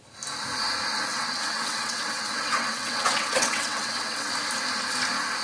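Water running from a single-lever sink faucet as soapy hands are rinsed under the stream. It starts about half a second in and stops suddenly just before the end as the tap is shut off.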